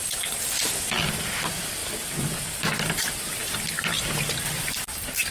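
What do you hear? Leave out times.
Longans being cracked open, peeled by hand and eaten: a scatter of small, sharp, irregular clicks and cracks with soft chewing.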